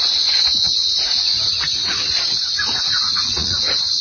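Steady high-pitched chorus of insects buzzing without a break, with faint irregular lower sounds beneath it.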